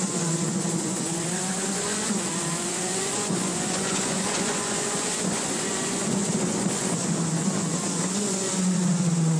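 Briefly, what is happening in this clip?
KZ2 kart's 125cc two-stroke engine at racing speed, heard onboard: the revs fall into each corner and climb again on the way out, several times over.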